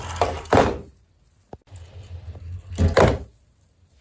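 Die-cast toy fire truck rolling down a wooden plank ramp with a low rumble, broken by two loud thunks, one under a second in and another about three seconds in.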